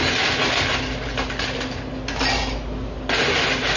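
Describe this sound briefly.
Ice cubes being scooped from an ice bucket and dropped into a cocktail shaker, clattering in a series of irregular bursts.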